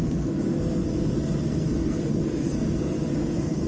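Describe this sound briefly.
Cabin noise inside a Boeing 737-700 taxiing after landing: its CFM56 jet engines running at idle, a steady low rumble with a steady hum above it.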